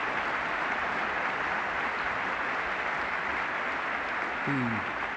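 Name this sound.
applause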